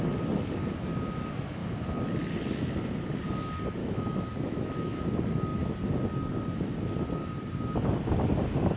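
Steady low engine-like rumble, with a faint high-pitched whine that cuts off sharply near the end.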